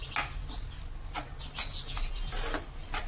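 Silicone spatula stirring and scraping chopped vegetables in a nonstick frying pan, a run of irregular scraping strokes.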